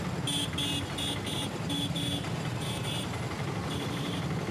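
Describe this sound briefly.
Motorcycle engine running steadily in dense city traffic.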